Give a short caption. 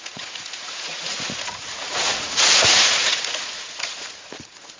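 Small hand axe chopping into an oak branch, a few sharp strikes.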